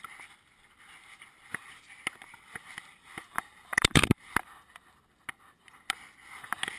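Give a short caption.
Handling noise from an action camera strapped to a walking dog: the camera housing and harness rub and click irregularly with each movement.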